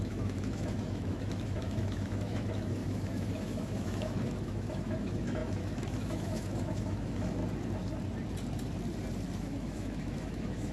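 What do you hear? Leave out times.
Busy street ambience: passers-by talking, over a steady low hum.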